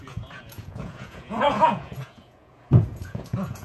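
Two dogs wrestling, with scuffling throughout, one pitched call from a dog about one and a half seconds in, and a sudden thump about three seconds in.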